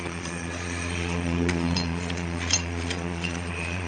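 An engine idling steadily with a low hum, with a few light metallic clinks scattered through it.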